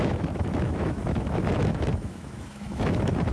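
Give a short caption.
Helicopter climbing away overhead just after lift-off.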